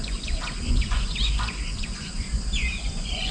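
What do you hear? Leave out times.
Garden birds calling: many short chirps and trills from several birds.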